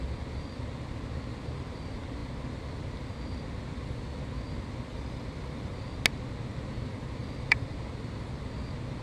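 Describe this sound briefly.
Steady outdoor background noise with a low rumble, and insects chirping in a slow, even pulse. Five sharp clicks stand out.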